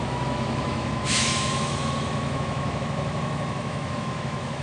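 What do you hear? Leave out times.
NABI 416.15 transit bus running under way, heard from on board.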